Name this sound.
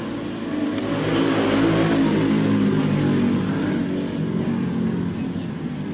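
vehicle engine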